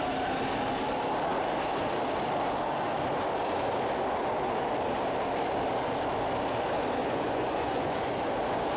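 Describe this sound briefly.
TTC T-1 subway train running along the platform.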